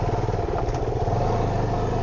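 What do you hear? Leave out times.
Motorcycle engine running steadily while being ridden along a rough off-road track.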